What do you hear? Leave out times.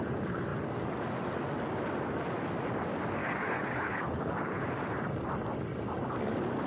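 Paramotor engine and propeller running steadily in flight, mixed with wind rushing over the microphone.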